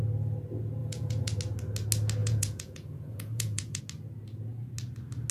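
Hard-candy lollipop heads tapped against each other, giving quick sharp clicks in three runs, the first and longest about half a second in. A steady low hum sits underneath.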